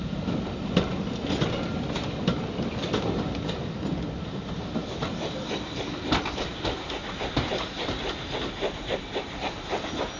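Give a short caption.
Passenger coaches rolling along jointed track: a steady rumble with the wheels clicking over the rail joints.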